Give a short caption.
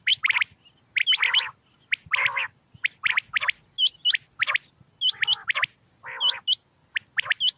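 Common quail calling.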